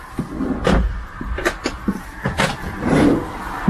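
Wooden kitchen drawers in a camper van being closed and pulled open on their runners, with a handful of sharp clicks and knocks and a short sliding rush about three seconds in.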